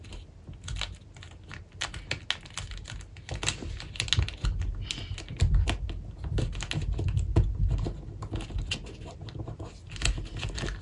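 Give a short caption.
Origami paper rustling and crinkling in irregular little clicks as it is folded, creased and tucked by hand.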